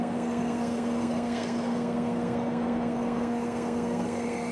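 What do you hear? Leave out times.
Double-headed EF64 electric locomotives hauling an oil tank train into a station: a steady electric hum over the rumble of the train grows louder as they approach and pass.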